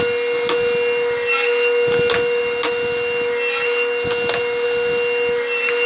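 Table saw running free at full speed with a steady whine; the blade is spinning but not cutting. A few light clicks and knocks sound as the board is set against the crosscut sled.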